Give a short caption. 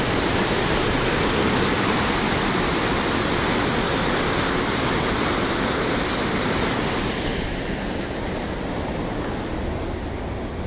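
Canal water pouring over a weir into churning white water: a loud, steady rushing.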